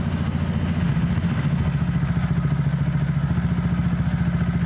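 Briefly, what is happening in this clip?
Honda PCX 150's single-cylinder engine idling steadily through a TZM Project STD SS Pro stainless aftermarket exhaust with its dB killer removed, giving a deep, mellow bass note.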